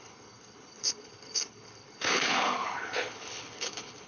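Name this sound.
shotgun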